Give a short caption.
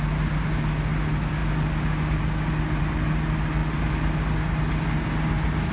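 TVR 2500M's Triumph 2.5-litre straight-six heard from inside the cabin, running steadily at highway cruising speed.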